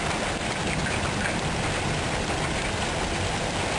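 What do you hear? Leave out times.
Hail falling steadily: a dense, continuous hiss of countless small hits, unchanging throughout.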